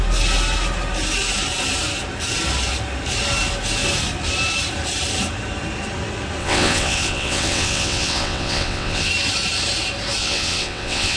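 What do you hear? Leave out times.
Steel pliers being ground on a spinning abrasive wheel.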